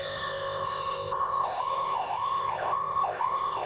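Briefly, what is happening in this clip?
Fire truck sirens. A wailing siren slides slowly down in pitch, jumps back up.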